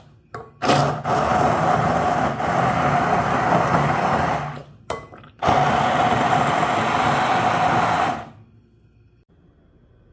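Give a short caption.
Immersion blender pureeing dates soaked in milk in a glass bowl.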